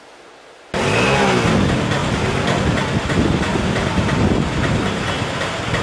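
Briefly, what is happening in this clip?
A faint steady hiss.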